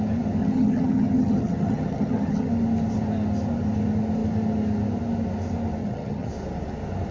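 Alexander ALX400 double-decker bus with a refitted engine that sounds like a Trident E400, running under way, heard from inside the bus. A strong steady engine whine holds, then fades about five and a half seconds in as the engine eases off and the bus slows.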